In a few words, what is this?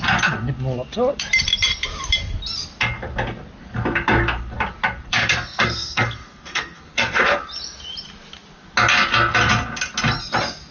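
ratchet wrench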